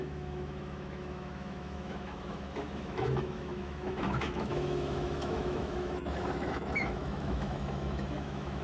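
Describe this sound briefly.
Compact farm excavator running under load, its engine rumbling steadily, with several sharp knocks.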